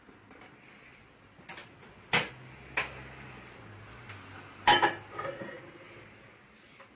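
Clicks and knocks of a BGH Quick Chef microwave's door being opened, then a cup set down inside with a sharp clink about four and a half seconds in, followed by a few lighter knocks.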